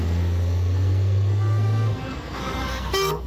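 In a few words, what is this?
vehicle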